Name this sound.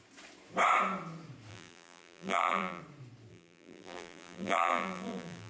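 dog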